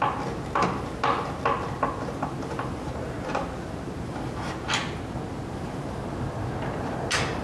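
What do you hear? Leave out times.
Irregular sharp clicks and taps of a screwdriver and hard plastic trim as a door switch is worked loose from a plastic car door panel.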